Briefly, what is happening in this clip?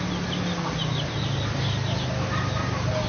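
Birds in the background.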